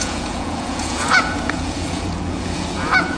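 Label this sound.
birds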